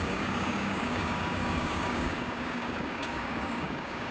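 Mercedes-Benz Citaro single-decker bus pulling away and driving past close by, its diesel engine running steadily under load, with a thin high whistle near the end.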